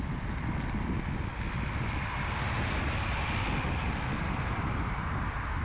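Wind rushing over the action camera's microphone on a moving road bike: a loud, steady rush with uneven low buffeting, the hiss swelling slightly in the middle.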